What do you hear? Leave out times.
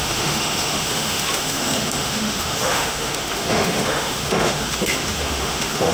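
Breaded shrimp frying in a pan of hot oil: a steady sizzling crackle, with a few sharper clicks and pops.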